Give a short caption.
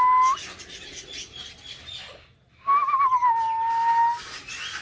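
Aviary full of birds chirping continuously.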